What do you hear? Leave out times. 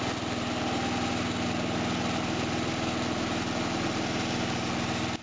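Small tractor engine pulling a barrel train of children, running steadily at a low, even speed.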